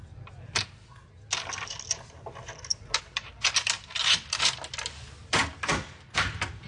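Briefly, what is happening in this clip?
A front door's metal sliding bolts and security chain being worked in a hurry: a series of sharp metallic clicks and rattles in several quick clusters.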